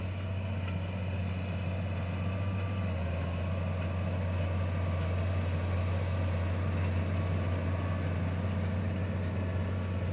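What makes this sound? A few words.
tractor engine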